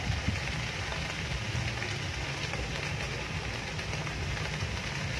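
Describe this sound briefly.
Chicken samgyeopsal and kimchi fried rice sizzling steadily on a grill pan over a portable gas stove, with a few light clicks.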